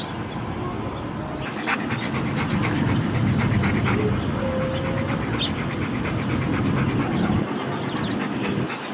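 A German Shepherd mix dog panting in quick, steady breaths, louder from about a second in.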